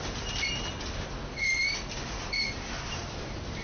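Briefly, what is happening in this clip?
Empty freight cars (boxcars and a hopper car) rolling past on the rails: a steady rolling rumble and rattle of wheels on track. Several brief, high wheel squeals cut in.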